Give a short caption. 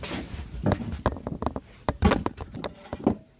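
Handling noise.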